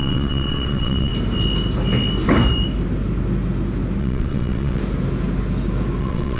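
Suburban electric train's door-closing warning: a pulsing high-pitched beep, then the sliding doors shut with a loud thump about two and a half seconds in, over the train's steady hum. A lower steady tone begins near the end.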